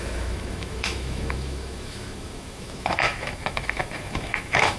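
Light clicks and plastic rattling from a small battery eyebrow trimmer being handled and pressed into the moulded plastic tray of its box: one sharp click about a second in, then a cluster of clicks and rustling from about three seconds in.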